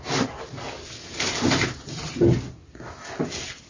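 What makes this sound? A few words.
rustling roots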